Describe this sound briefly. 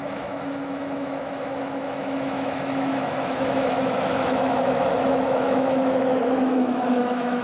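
Heavy special operations rescue trucks driving past on emergency response.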